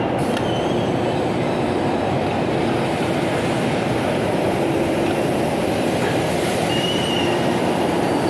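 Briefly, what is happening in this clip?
Fiber cement board production line machinery running: a steady, even mechanical noise from conveyors and board stacking and handling gear, with a few short, faint squeaks.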